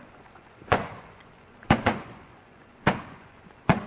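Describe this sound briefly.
An old Ford car's sheet-steel bonnet struck again and again by hand.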